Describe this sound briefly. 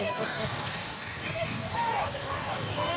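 Basketball shoes squeaking again and again on a hardwood gym floor as players move and stop, in many short rising-and-falling chirps.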